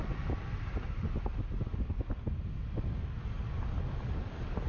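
Wind buffeting the microphone over the low rumble of a car driving along a snow-covered road, with many short crackles throughout.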